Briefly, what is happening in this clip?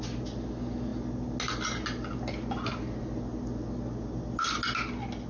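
A spoon clinking and scraping while pizza sauce is scooped from a jar into a plastic measuring cup, in three short bursts.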